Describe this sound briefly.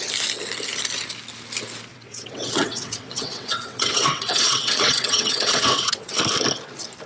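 Plastic cling wrap crinkling and rustling as it is handled, in irregular bursts with scattered light knocks.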